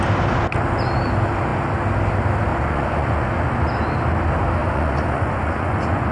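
Outdoor ambience: a steady hum of distant traffic, with a small bird giving a short chirp three times. A single sharp click about half a second in.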